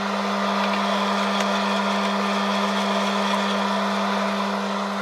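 Hot air popcorn popper roasting coffee beans: its fan motor hums steadily under a rush of blown hot air. The beans are in the browning phase, before first crack.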